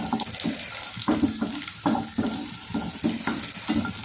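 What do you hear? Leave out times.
Raisins, cashews and sliced almonds sizzling steadily as they fry in ghee in a nonstick kadai.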